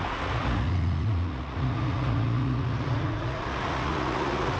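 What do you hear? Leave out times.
Supercar engines in street traffic, cut from car to car: a Lamborghini Murciélago's V12 revving.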